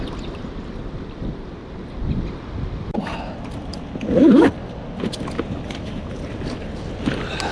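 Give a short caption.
Outdoor ambience of someone wading out of shallow water and moving about on a muddy bank: water swishing, wind on the microphone and scattered clicks of gear being handled.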